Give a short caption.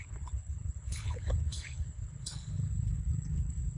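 A macaque chewing ripe mango.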